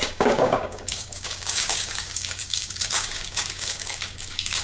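Trading cards and clear plastic card sleeves being handled, crinkling and rustling in an irregular string of short rustles and ticks.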